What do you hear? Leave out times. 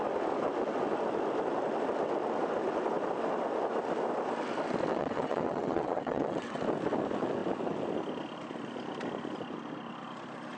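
Vehicle engine running while driving on a gravel road, with rumbling road and tyre noise.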